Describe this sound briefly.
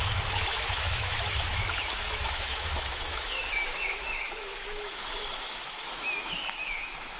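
A small rocky stream rushing and babbling over stones, a steady even rush.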